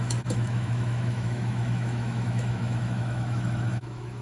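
Steady low mechanical hum in a kitchen, with a couple of sharp clinks from a steel ladle against the pot and bowl about half a second in as soup is ladled out. The hum drops suddenly about four seconds in.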